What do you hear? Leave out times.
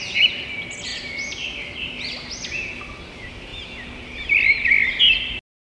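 Many small birds chirping, overlapping high quick calls that rise and fall.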